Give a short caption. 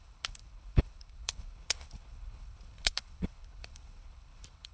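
Campfire of thin dry sticks and brushwood crackling.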